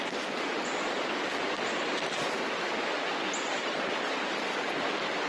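Steady rush of flowing water, with a few slightly louder splashing moments and some brief high chirps.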